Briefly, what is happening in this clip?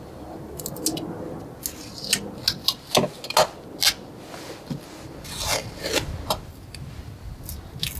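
Masking tape being peeled off freshly painted cast-iron vise parts, with a rustling, tearing sound. Sharp clicks and knocks come from handling the metal parts on a wooden bench.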